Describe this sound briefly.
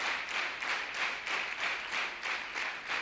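Concert audience applauding.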